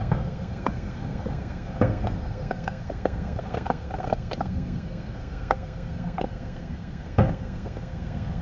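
Steady low rumble with about ten irregular sharp clicks and knocks scattered through it. The loudest knocks come near two seconds in, near six seconds and at about seven and a half seconds.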